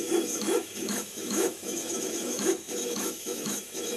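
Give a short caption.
Vevor 28-inch vinyl cutter plotting with a pen on paper: the carriage motors whine in quick, constantly changing strokes as the head darts about, with many short clicks throughout.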